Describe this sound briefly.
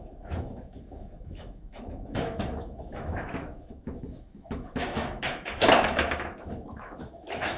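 Table football in play: an irregular run of sharp knocks and clacks as the rod figures strike the ball and the ball hits the table walls.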